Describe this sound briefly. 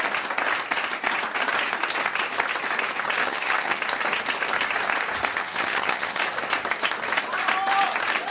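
Theatre audience applauding.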